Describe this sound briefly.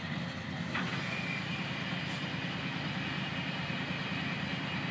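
Pipe handler's engine running steadily.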